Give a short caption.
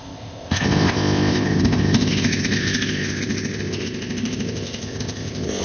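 Multi-tool pole chainsaw cutting overhead branches.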